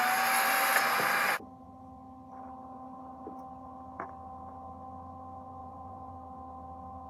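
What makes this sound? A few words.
table saw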